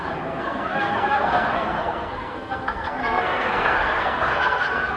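A group of dancers laughing together, many voices overlapping, growing louder about halfway through.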